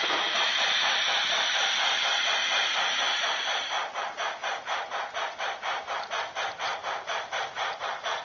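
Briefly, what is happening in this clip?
H0 model steam locomotive's sound decoder: a steady hiss of steam.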